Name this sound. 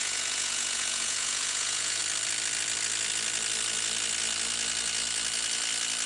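impact driver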